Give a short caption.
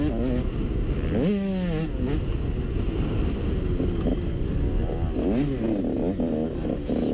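Motocross bike engine running close up as it is ridden on a dirt track.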